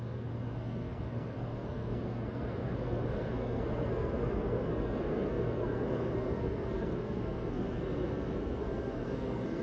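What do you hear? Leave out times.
R68A subway train running into the station.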